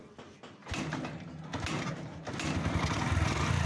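A 125 cc motorcycle engine starting up: it fires about a second in and settles into a steady run from about two and a half seconds. It is being run to test the charging after its stator was converted to full-wave.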